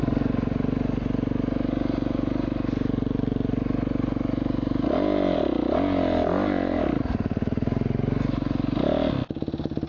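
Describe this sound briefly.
Yamaha dirt bike engine running steadily under way.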